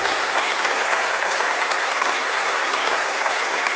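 Studio audience applauding steadily. A low held note from the band dies away about half a second in.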